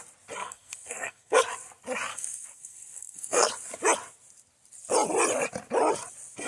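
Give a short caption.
A Carolina dog barks in play: about a dozen short, sharp barks, mostly in quick pairs with brief pauses between them.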